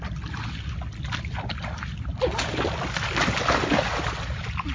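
Splashing and sloshing in shallow muddy water, a few small splashes at first, then loud and continuous from about halfway in, as a child wades and scrambles in it grabbing at a fish with his hands.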